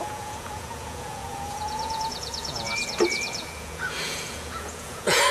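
Honey bees buzzing around the open hives, with a bird's rapid high trill of about ten notes a second around one and a half seconds in. A short loud burst of noise comes near the end.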